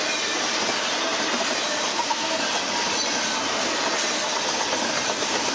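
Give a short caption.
Union Pacific double-stack intermodal freight cars rolling past: the steady, loud rumble and rattle of steel wheels on rail, with clickety-clack over the rail joints and faint wheel squeals.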